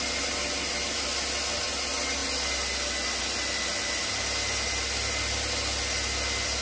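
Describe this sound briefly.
Electric drill running steadily as it bores a screw hole through a deer's antler skull cap.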